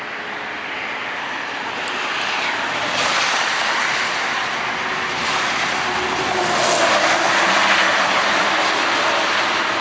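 Road traffic passing close by on a highway: vehicle engine and tyre noise that swells to its loudest about seven seconds in, then eases off a little.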